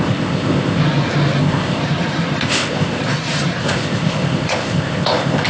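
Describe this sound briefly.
Wooden spatula tossing and stirring fried yellow noodles in a stainless steel wok, with a few sharp knocks of the spatula against the wok over a steady low hum.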